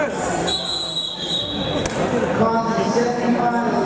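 A referee's whistle blown once, a steady shrill tone lasting just over a second, amid spectators shouting. Near the end the voices turn into drawn-out, held yells.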